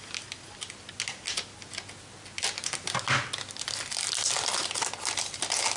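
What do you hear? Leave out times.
Small plastic parts bag being opened and handled, crinkling in scattered bursts with a few sharp clicks.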